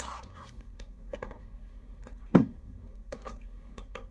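Laptop's metal case handled and turned over on a silicone repair mat: a brief scrape, a few light clicks, and one sharp knock a little past halfway as the machine is set down.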